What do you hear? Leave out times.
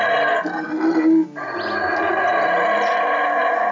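Black howler monkeys roaring.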